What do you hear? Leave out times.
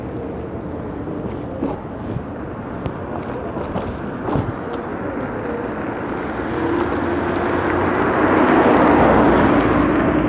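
Street noise heard from a moving e-bike, with a steady rush of wind and road noise.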